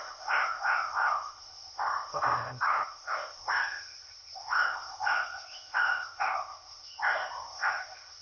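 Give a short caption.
Steady high drone of crickets and other insects.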